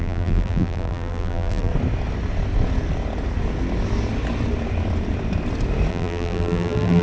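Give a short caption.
Road traffic noise beside a multi-lane road.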